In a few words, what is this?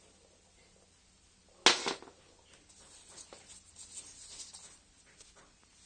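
plastic wrap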